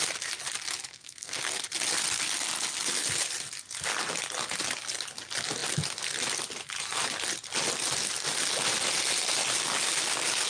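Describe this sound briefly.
Thin clear plastic bag crinkling continuously as it is handled around a rolled diamond painting kit tube.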